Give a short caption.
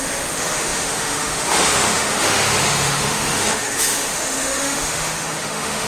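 Track-tamping machine working: a steady diesel-hydraulic drone with a wavering high whine, as the tamping units cycle.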